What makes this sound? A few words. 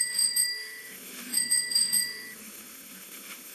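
bicycle bell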